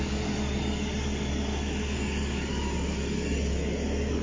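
Heavy earthmoving machinery's diesel engine running steadily at close range: a constant low drone with a steady hum above it and no change in speed.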